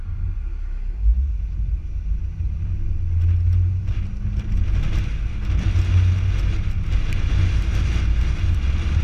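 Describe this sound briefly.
Wind buffeting the microphone and tyre and road noise from a camera mounted outside a moving car, low beside the front wheel.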